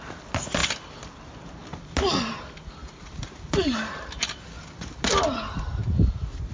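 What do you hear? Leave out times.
Gloved punches landing on a heavy punching bag.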